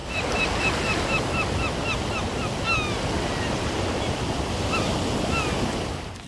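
Ocean surf washing steadily, with a bird giving a quick run of short falling cries, then a few more later. The sound fades out near the end.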